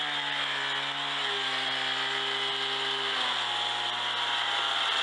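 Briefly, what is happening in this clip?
Polaris snowmobile engine running as the sled rides along a snowy trail.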